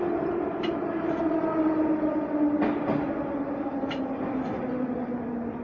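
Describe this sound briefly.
Metro train slowing into a station: the motor whine is a stack of tones falling steadily in pitch as the train brakes, over running noise, with a few short sharp clicks.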